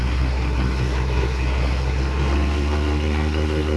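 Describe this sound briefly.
Paramotor engine and propeller running close behind the microphone, steady but changing with the throttle.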